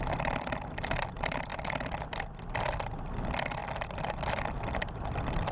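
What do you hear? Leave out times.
Jeep Wrangler driving along a dirt off-road trail: a steady rumble of running gear and tires on rough ground, thick with constant small clatters and rattles.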